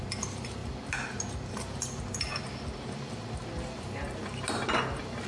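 Cutlery clinking and scraping on plates and a bowl, scattered clicks over a steady low room hum, with a louder clatter about four and a half seconds in.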